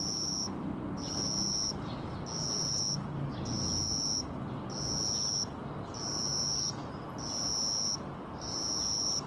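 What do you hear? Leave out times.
A small cricket stridulating with raised wings.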